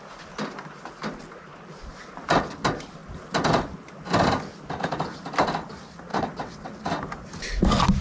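Irregular knocks and clatters from the slatted deck of a cable suspension footbridge as a loaded tandem bicycle is walked across it. About seven and a half seconds in, a much louder low rumble takes over.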